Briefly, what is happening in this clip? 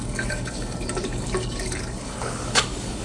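Water poured from a plastic jug into the open top of a capped vertical pipe, filling it for a leak test of the repaired section.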